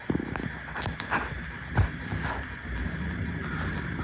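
A handful of short sharp clicks and knocks in the first two seconds, the loudest about a second in, from a phone being handled against a window frame.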